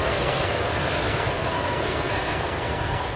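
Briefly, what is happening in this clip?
Airbus A320 jet engines on final approach: a steady roar with whining tones that slide slowly down in pitch as the airliner passes.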